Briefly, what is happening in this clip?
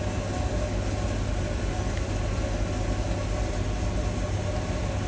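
Steady low mechanical hum with a few unchanging tones above it, like a running engine or machine, holding level throughout.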